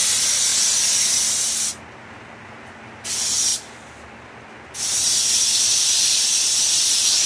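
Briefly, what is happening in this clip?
Compressed-air spray gun hissing as it sprays textured Raptor bed liner, in long trigger pulls.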